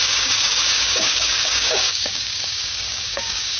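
Strips of pork sizzling on the grate of a gas barbecue grill while metal tongs turn them. The sizzle drops off sharply about halfway through, leaving a quieter sizzle broken by a few light clicks.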